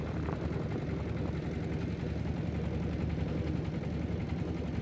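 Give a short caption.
A river passenger launch's engine running with a steady low drone, heard from on board.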